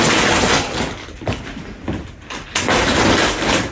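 Rustling of plastic zip-lock bags and packed clothing being pressed down into a suitcase by hand, in two spells: one at the start and another just before three seconds in.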